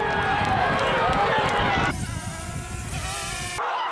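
Voices talking over crackly outdoor noise for about two seconds. Then a quieter, hissier sound takes over, and everything cuts off abruptly just before the end.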